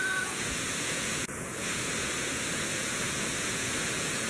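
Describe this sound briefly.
Waterfall pouring down past an icy rock overhang: a loud, steady rush of falling water, heard from behind the curtain of water.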